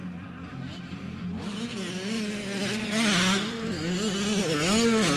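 Motocross dirt bike engine revving hard, its pitch rising and falling as the throttle is worked. It gets loud about a second in and cuts off suddenly at the end.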